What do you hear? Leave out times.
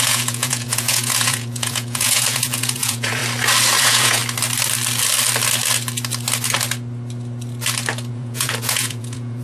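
Plastic bag crinkling and small craft rocks rattling and scattering onto a tray as they are poured and pressed onto a candle. The sound comes in several bursts with short pauses between.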